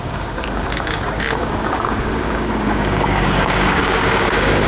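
Rushing air noise building steadily louder, with two sharp clicks near the end.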